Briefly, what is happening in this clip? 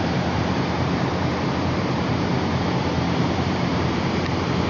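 Diesel-hauled passenger train under way: a steady rush and rumble of running noise with a constant engine hum.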